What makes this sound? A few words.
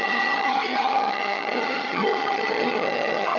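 3D printer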